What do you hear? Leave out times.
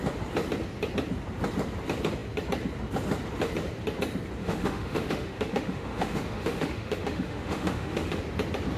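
EXO commuter train of bilevel passenger coaches passing close by, its wheels clicking over the rail joints in a steady clickety-clack.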